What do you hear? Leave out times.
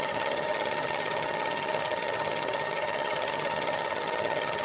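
Film projector running: a steady mechanical whir and hum with constant tones, unchanging throughout.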